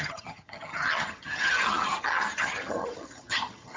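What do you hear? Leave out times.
Small Chihuahua–pug mix dog growling in bursts while spinning after her tail, with a few sharp barks.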